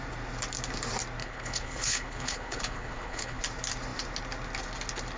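A plastic-and-foil blister pack of pills being handled and pressed open, giving a run of small crinkles and clicks at irregular intervals.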